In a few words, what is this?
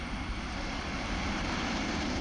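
jet airliner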